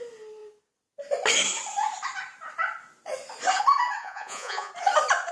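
Children laughing in repeated bursts, after a brief total drop-out about half a second in.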